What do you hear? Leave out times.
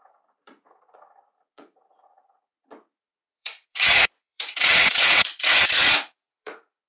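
Small magnetic balls clicking and snapping together as blocks and strands of them are set onto a build. Single sharp clicks.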